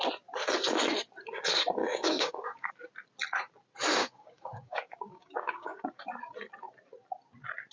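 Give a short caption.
Close-miked eating sounds: a man chewing a mouthful of rice and smoked pork.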